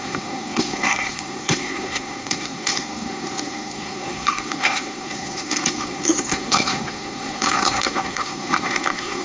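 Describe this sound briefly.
A large knife working a whole red fish on a wooden board: irregular sharp taps and clicks of the blade against the fish and board.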